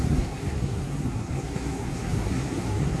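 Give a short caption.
Boat engine running steadily under way, a continuous low drone with the rush of water and air around it.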